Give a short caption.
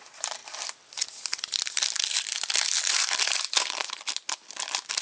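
Shiny foil wrapper of a 2011 Totally Certified football card pack crinkling as it is handled and torn open by hand.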